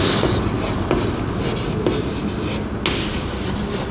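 Chalk writing on a blackboard: scratchy strokes with a few sharp taps of the chalk, the sharpest about three seconds in.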